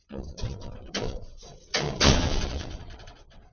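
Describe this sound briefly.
Heavy repeated blows of a long bar against a brick wall, loud bangs and crashes in clusters.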